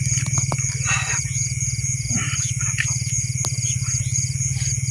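Night chorus of insects: a high steady trill and a short chirp repeating at even spacing, over a low, fast-pulsing drone. A few short clicks sound through it.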